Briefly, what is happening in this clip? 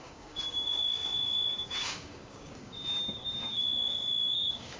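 Tram running along the rails with a steady rumble.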